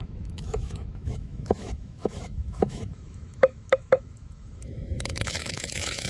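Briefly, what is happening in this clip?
A knife cutting vegetable stalks on a wooden board: a series of sharp knocks.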